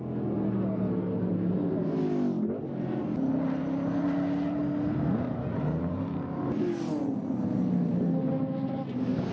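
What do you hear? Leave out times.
Race cars' engines at full throttle as a pack goes past in turn. Several overlapping engine notes rise with revs and step down at gear changes, and each one drops in pitch as a car passes.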